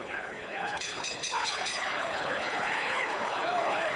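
Boxing arena crowd shouting and talking, with a quick run of rapid sharp strikes from the ring bell about a second in, marking the end of the round.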